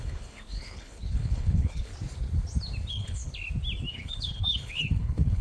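Small songbirds chirping, with a quick run of twittering notes in the middle, over an uneven low rumbling on the microphone.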